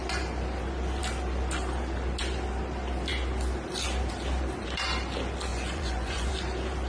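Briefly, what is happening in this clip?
Close-up eating sounds from a meal of rice and curry eaten by hand off a stainless steel plate: fingers working rice against the plate, and chewing. A few sharp clicks stand out.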